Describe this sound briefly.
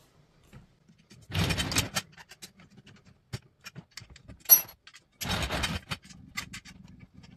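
Powder-coated steel tubes of a clothes rack being handled and fitted together: scattered metal clinks and knocks with rubbing and rustling between them.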